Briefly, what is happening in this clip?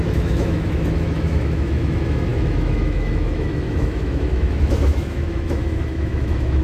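Scania L113CRL bus under way, heard from inside the passenger cabin.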